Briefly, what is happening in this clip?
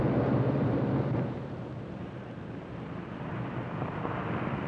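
Piston engines of a Lockheed Super Constellation airliner droning steadily on final approach with full flaps set.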